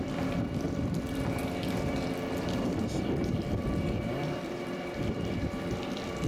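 Steady machinery hum with several fixed tones, over a continuous wash of water and wind noise.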